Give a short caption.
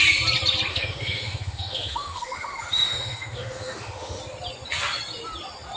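Chirping and squawking animal calls in a busy outdoor ambience.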